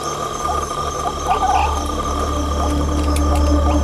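Night-time ambience of insects trilling steadily, with short frog-like chirps scattered through it and a low steady hum underneath.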